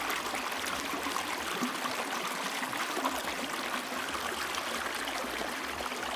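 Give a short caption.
Shallow, rocky river flowing and splashing over stones close to the microphone, a steady water sound.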